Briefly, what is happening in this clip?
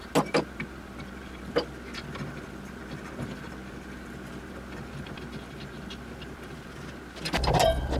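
Loose scrap-metal parts clinking and clanking.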